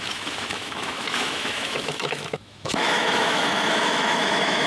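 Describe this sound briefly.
Charcoal pouring from a bag into a steel forge pan, a steady rustling noise.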